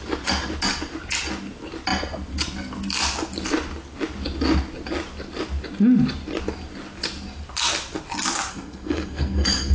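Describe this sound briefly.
Close-up eating sounds: chewing and crunching fried wonton and noodles, with the short clicks of a metal fork and spoon against a glass bowl, a few louder bites and clinks scattered through.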